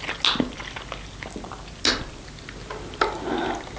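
Close-miked chewing and wet mouth sounds from eating sauce-coated king crab meat, with two sharp clicks about half a second and two seconds in.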